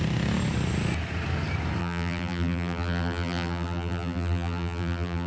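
Off-road vehicle engine running hard down a sand drag strip: a loud, steady low rumble, with a change in the sound about half a second in.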